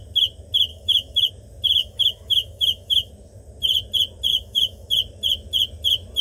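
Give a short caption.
A male cricket calling.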